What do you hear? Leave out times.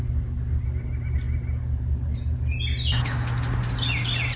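Songbirds singing.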